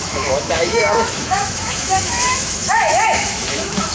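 Infant long-tailed macaque giving a run of short, high, wavering whimpering calls. A louder pair of rising-and-falling cries comes about three seconds in. These are distress calls of a hungry infant begging for food that its mother will not share.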